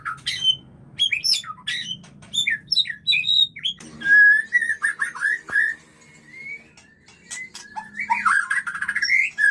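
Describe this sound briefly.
White-rumped shamas giving their mating calls: fast, varied whistles and chattering notes in bursts with short pauses. This is the courtship calling of birds in breeding condition.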